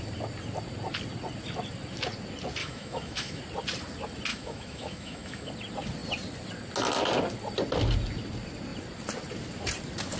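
Chickens clucking and chicks peeping in short scattered calls, with a brief louder rustling noise and a low thump about seven seconds in.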